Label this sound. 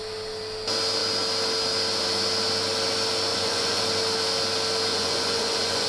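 machine hum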